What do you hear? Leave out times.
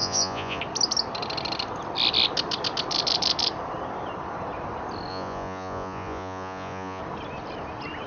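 Black-browed reed warbler singing in two bouts of quick, high repeated notes and fast trills.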